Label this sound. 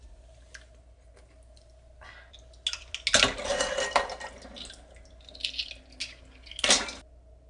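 water tap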